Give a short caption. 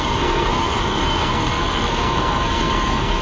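Whine of a 6000 W, 72 V electric hub-drive mini bike motor under way, over wind and tyre rush at speed. The whine slowly falls in pitch.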